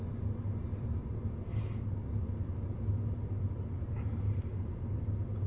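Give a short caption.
Steady low hum and rumble of a battery-electric Cat 320 Z-Line excavator heard from inside its cab as it works, from the electric drive and hydraulic system rather than a diesel engine. It is surprisingly noisy for an electric machine.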